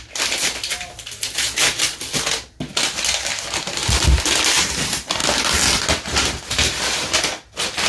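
Gold paper wrapping being pulled, torn and unfolded off a hardcover book, crinkling and rustling throughout. A dull thump about three and a half seconds in.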